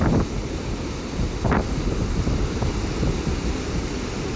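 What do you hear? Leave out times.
Strong wind from a hurricane passing offshore buffets the microphone in a low, steady rumble.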